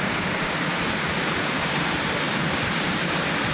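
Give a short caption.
Steady rush of flowing water, an even hiss with no breaks or single events.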